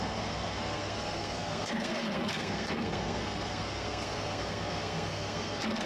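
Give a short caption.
Charcoal briquette extruder running, its motor and belt drive giving a steady hum.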